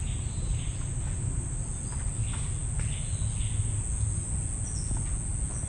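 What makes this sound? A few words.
insects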